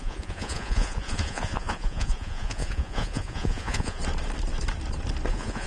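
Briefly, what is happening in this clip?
Mountain bike descending a dirt singletrack: a steady rumble of wind on the microphone under tyre noise on the trail and frequent rattles and knocks from the bike over bumps.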